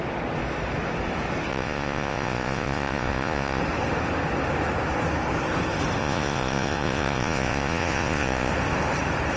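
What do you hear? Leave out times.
British Rail Class 47 diesel-electric locomotive running under power as it hauls passenger coaches past, its engine and the wheels on the rails growing louder as it draws near.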